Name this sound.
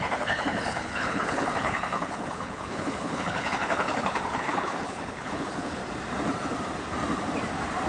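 train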